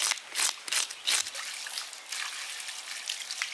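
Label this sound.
fish scaling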